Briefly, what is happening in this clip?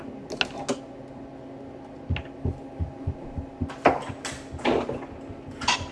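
Handling noise on a workbench as items and a cable are moved and set down.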